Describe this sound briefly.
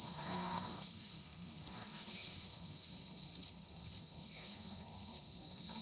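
A steady, high-pitched chorus of insects, with a faint regular pulse.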